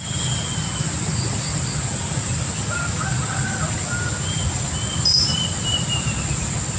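Rural riverside ambience: a steady high insect drone over a low steady rush. Faint distant bird calls come in from about two and a half to five and a half seconds in, among them a rooster crowing.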